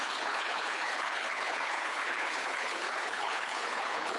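Audience of schoolchildren clapping steadily, beginning to die down at the very end.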